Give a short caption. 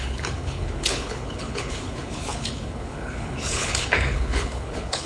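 Eating sounds: chewing and mouth smacks, with many short clicks of chopsticks against a bowl scattered throughout.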